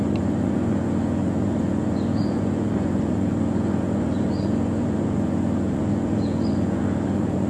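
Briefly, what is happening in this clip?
A steady low motor hum, even in level throughout.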